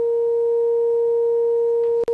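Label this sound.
loudspeaker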